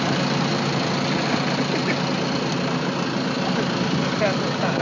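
A fishing boat's engine running steadily at a constant low hum, with a faint steady high whine above it.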